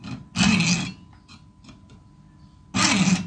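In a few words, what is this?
metal scraping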